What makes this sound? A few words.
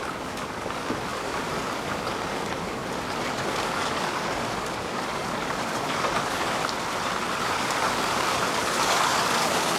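rain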